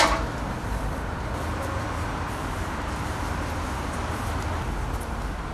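A metal drink can hits the concrete floor with a brief, loud clatter at the start. A steady low rumble of traffic noise follows.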